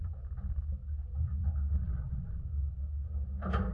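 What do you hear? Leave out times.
Steady deep rumble of wind and boat motion on a small open fishing boat at sea.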